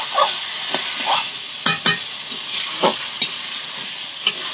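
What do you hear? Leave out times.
Chicken and potato pieces sizzling in oil in a steel kadai, with a metal spatula stirring them and knocking and scraping against the pan from time to time.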